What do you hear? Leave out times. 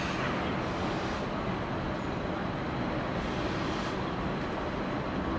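Steady rumble of road traffic noise, even in level throughout.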